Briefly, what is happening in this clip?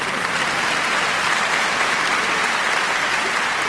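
Concert-hall audience applauding steadily.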